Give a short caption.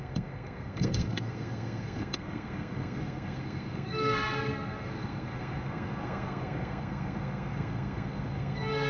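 Diesel locomotive horn sounding for a grade crossing.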